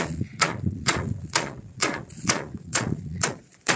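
Hammer nailing thin wooden roof boards, with about nine evenly paced strikes at roughly two a second.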